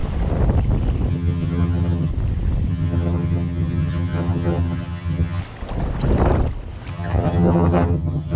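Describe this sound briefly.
Strong wind buffeting the camera microphone, a steady low rumble, with choppy water lapping against the kayak's hull.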